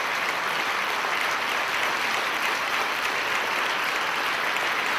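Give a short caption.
Large audience applauding, a dense, steady clapping that holds at the same level without fading.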